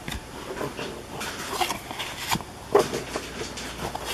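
Hockey trading cards being handled: light irregular taps, clicks and rustles as cards are flipped over and set against the tabletop.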